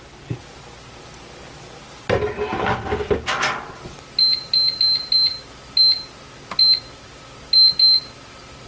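Air fryer basket clattering into place, then the air fryer's touch panel beeping, about nine short high beeps at irregular intervals, one for each button press as the temperature and time are set.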